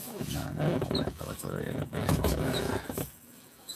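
Close-microphone handling noise as a wooden baseball bat is picked up and brought to the camera: rustling and scraping with one sharp knock a little over two seconds in, then it quietens.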